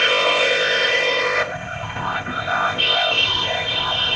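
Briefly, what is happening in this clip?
Vehicle horns held in long, steady blasts.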